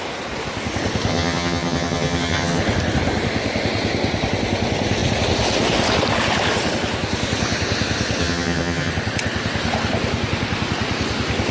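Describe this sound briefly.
Small waves washing over a shallow sandy shore: a steady rushing wash that swells louder a few times.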